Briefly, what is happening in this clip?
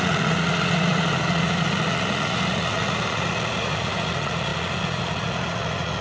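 John Deere 5050D tractor's three-cylinder diesel engine running steadily under load while pulling a rotovator through the soil.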